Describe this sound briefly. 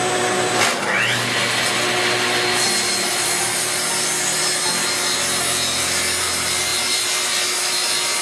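Table saw running with a steady whine while a board is ripped.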